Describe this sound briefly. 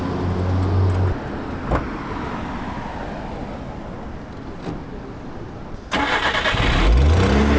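A click or two from the truck's side-panel lock.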